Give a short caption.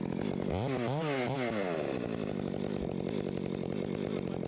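Chainsaw cutting a face cut (notch) into dead red oak. It idles with a few quick throttle blips.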